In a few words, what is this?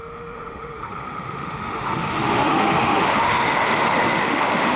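passenger train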